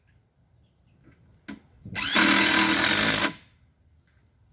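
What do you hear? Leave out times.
Cordless drill driving fasteners into wooden framing lumber, in three runs.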